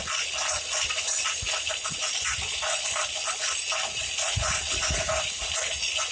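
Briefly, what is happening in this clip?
Small electric winch running with a rapid, irregular clatter from its gears and lifting chain. It is hauling a borewell motor and its pipe column up out of the well.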